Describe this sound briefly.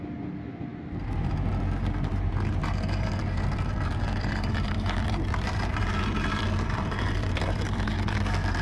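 Fecon Stump-X excavator-mounted stump grinder: a steady machine hum.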